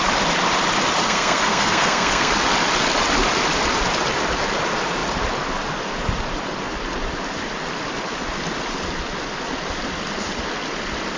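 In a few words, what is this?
creek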